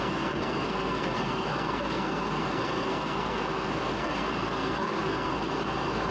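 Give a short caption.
Railroad motorcar (speeder) running along the track: a steady, loud mix of its engine and steel wheels on the rails.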